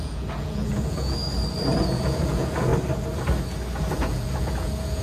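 John Deere 245 excavator's diesel engine running under digging load while the bucket scoops sand and gravel. A brief high whine comes about a second in, followed by a couple of seconds of scraping and knocking as the bucket works the trench.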